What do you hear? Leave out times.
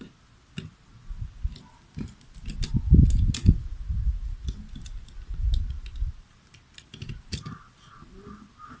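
Irregular clicks, taps and dull knocks of plastic and metal parts being handled: a cassette deck's tape mechanism and its row of plastic push-button keys being fitted together.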